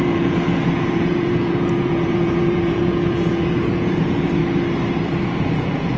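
Steady mechanical hum with a constant low droning tone over an even background rush.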